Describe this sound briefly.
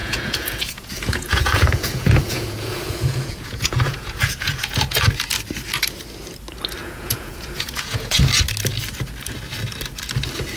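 Irregular clicks, taps and knocks of a soldering station's plastic case and internal parts being handled as its halves are separated, with light rustling of the wiring.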